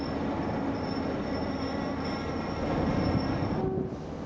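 Passenger train coaches rolling slowly past with a rumble, their wheels squealing in a thin, high, steady tone that stops about four seconds in.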